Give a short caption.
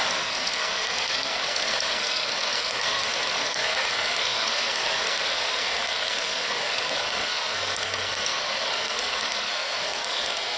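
HO scale model train rolling past on its track.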